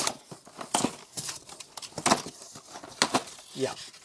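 Cardboard model-kit boxes being handled and shifted against each other in a shipping case while they are counted: a run of irregular scuffs, taps and rustles. A short spoken "yeah" comes near the end.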